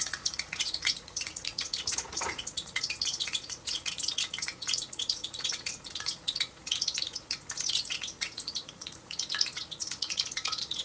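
Bread-and-spinach vadai frying in hot oil in a kadai: a steady crackling sizzle.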